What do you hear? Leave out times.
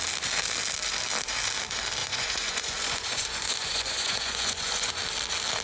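Stick-welding arc from a 200 A Volt 2-in-1 inverter welder, crackling and sizzling steadily as the coated electrode burns and throws spatter.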